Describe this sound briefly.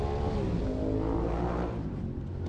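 A motor vehicle's engine going past, revving.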